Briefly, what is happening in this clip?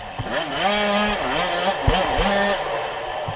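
Suzuki RM85's two-stroke single-cylinder engine heard up close from the bike while riding, its pitch rising and falling several times as the throttle opens and closes, with a few low thumps.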